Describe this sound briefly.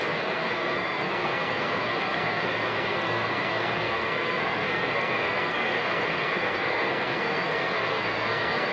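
Air Seoul Airbus A321's twin jet engines running at taxi power: a steady jet whine with a high whistling tone, growing slightly louder as the plane comes closer.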